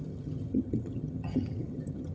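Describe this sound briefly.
Handling noise as a plastic water bottle and a small ceramic bowl are moved on a rock ledge.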